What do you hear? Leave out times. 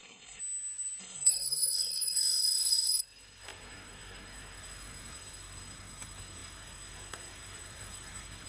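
Galvo laser engraver marking and cutting paper: a steady high-pitched whine with three short breaks and one stretch at a different pitch.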